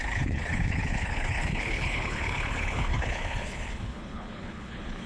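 Wind buffeting the microphone in irregular low gusts over the steady low hum of an idling fire engine; the gusts ease after the first couple of seconds.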